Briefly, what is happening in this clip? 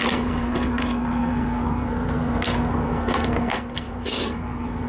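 Close-miked eating sounds of ripe mango being bitten and chewed off the skin.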